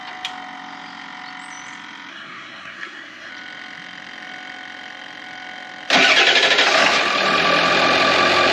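Ford 7.3-litre Power Stroke diesel running with its newly fitted power steering pump while the wheel is turned lock to lock, bleeding air from the steering system. A steady hum of several tones, much louder and rougher from about five and a half seconds in, then cutting off suddenly near the end.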